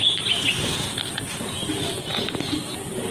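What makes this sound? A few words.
bird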